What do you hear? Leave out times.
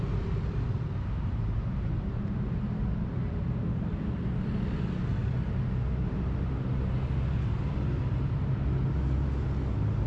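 City road traffic: a steady low rumble of engines and tyres, with several vehicles passing close by.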